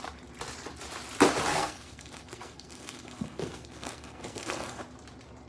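An Amazon shipping mailer bag crinkling and rustling as it is cut and pulled open by hand, with the loudest burst of crinkling about a second in.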